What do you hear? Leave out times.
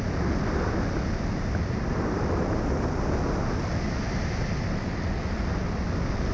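Wind rushing over a camera microphone mounted on a hang glider's wing in flight: a loud, steady rush, strongest in the low range.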